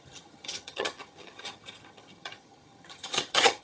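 A deck of tarot cards being handled: cards slid and flicked against one another in the hands, a scatter of light clicks and snaps that grows busier near the end.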